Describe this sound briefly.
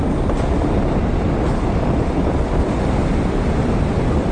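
Steady rush of wind on the microphone of a Royal Enfield Hunter 350 motorcycle cruising at highway speed, with its single-cylinder engine running underneath.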